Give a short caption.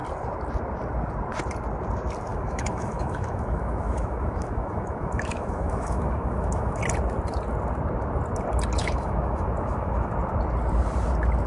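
River water lapping and dripping at the bank, with many small splashes and ticks over a steady low rumble.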